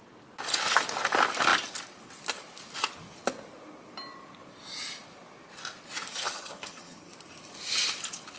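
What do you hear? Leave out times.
Pho takeout containers and packaging being handled: irregular plastic rustles and crinkles with sharp clicks.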